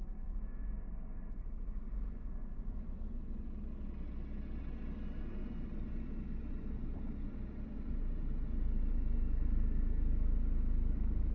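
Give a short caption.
A car driving in slow city traffic: a steady low engine and road rumble.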